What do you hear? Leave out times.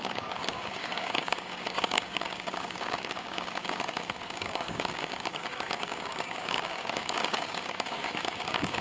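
Steady rain falling on the station platform and tracks, a dense patter of many small drop ticks close to the microphone.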